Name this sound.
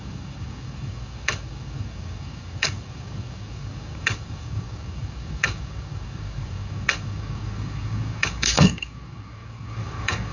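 ticking, slingshot impact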